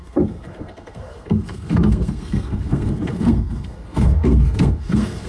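A green ribbed flexible hose being handled and worked into place among wooden floor bearers: a string of irregular knocks and scraping rubs, with a heavier thud about four and a half seconds in.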